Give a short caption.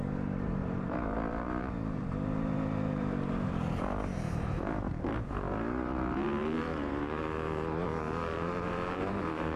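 Motocross dirt bike engine on a fast lap, revving up and dropping back over and over as the throttle opens and closes through corners and jumps.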